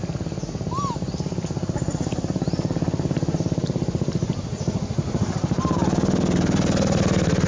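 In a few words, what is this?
engine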